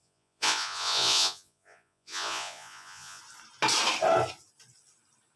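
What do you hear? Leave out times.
Spatula stirring and folding sticky rice through thick coconut-milk and sugar syrup in a pan, cooking biko.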